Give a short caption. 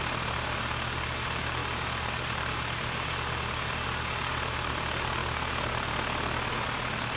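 Compressor running steadily: a loud, even mechanical drone with a strong low hum and a steady rushing noise above it.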